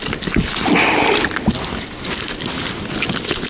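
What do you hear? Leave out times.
Close-up crackling and rustling of a wet nylon gillnet worked by hand as crucian carp are pulled out of the tangled mesh, with irregular small clicks and crunches.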